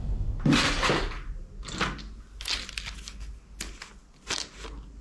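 Plastic toy guns, knives and other toys clattering and knocking against each other as hands rummage through a cardboard box full of them and lift out a toy pair of binoculars. A string of separate sharp rattles, the loudest about a second in.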